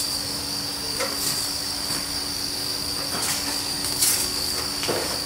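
A few faint clicks and taps of a plastic model roof section being handled and set down onto the roundhouse's plastic truss frame, over a steady high-pitched whine and low hum in the room.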